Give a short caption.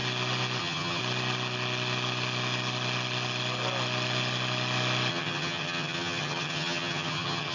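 Portable fire pump's engine running hard.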